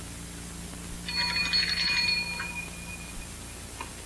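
An electric bell rings once in a rapid, continuous burst of about a second and a half, starting about a second in. Steady hiss and hum from an old film soundtrack run underneath.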